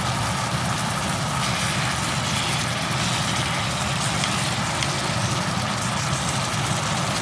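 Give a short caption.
Kimchi sizzling as it is stir-fried in a frying pan, a steady hiss over a low hum.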